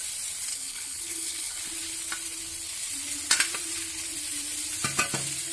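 Sizzling in a frying pan as soaked poha (flattened rice) is tipped in from a steel plate and scraped off by hand. A few sharp clinks about three and a half seconds in and again around five seconds, from the steel plate knocking against the pan.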